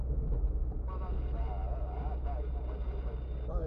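Steady low rumble of a car driving, heard from inside the cabin. Indistinct talking sits over it from about a second in until shortly before the end.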